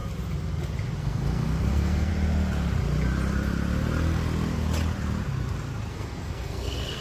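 Motor scooter engines running as they pass close by in street traffic, their engine note swelling to its loudest about halfway through and then dropping away. A short sharp click about four and a half seconds in.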